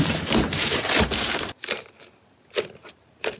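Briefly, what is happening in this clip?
Hands pressing and kneading slime.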